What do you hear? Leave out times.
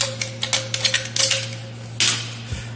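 Utility knife blade scraping around the cut end of a plastic PVC pipe in a quick run of short strokes, deburring the edge so it won't cut the rubber seal, over a steady low hum.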